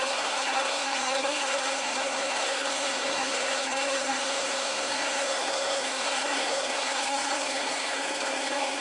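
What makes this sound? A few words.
motor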